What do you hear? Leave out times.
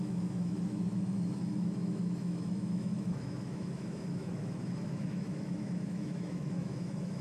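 Two-phase palm oil decanter centrifuge running at speed: a steady low hum from the spinning bowl and its drive motor.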